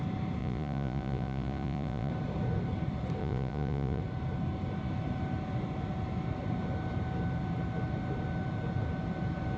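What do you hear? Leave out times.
Cabin noise of a Boeing 777-300ER climbing after takeoff, heard from a window seat beside the wing: the GE90-115B turbofans at climb power and the rushing air make a steady, loud rumble, with a steady engine whine on top.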